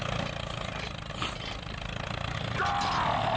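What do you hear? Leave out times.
Tractor engine running steadily at a low pitch.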